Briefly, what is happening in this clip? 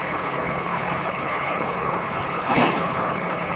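Fire engine running steadily with a constant engine hum.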